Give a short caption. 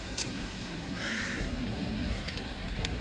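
Steady low outdoor rumble.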